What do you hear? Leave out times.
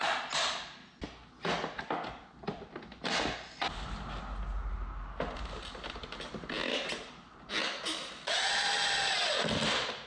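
Cordless drill-driver run in three short bursts.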